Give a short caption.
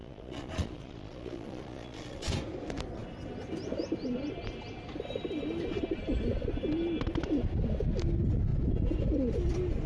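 Domestic pigeons cooing.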